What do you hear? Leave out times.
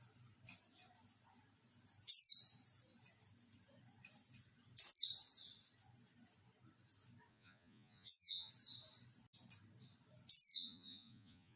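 Female white-eye (pleci) calling.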